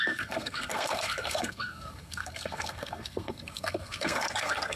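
Water splashing and sloshing in a plastic tub as hands scrub a puppy during its bath. It comes in two busy stretches, one in the first second and a half and another near the end, with quieter dribbling between.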